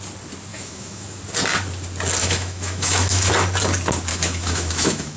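Ferrets scrabbling over a fabric backpack and towel: faint bursts of rustling and scratching from about one and a half seconds in until about five seconds, with one sharp click near the middle.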